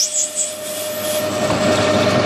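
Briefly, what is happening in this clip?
Metal lathe parting a plastic bush off bar stock.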